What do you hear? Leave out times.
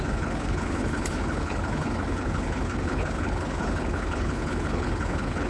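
Farm tractor's diesel engine idling steadily, with a few light metal clicks as the hitch's top link is turned.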